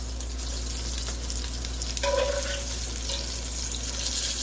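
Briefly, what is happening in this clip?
Sausage and tasso frying in oil in a cast iron pot, a steady sizzle, with a metal spoon scraping and scooping pieces out.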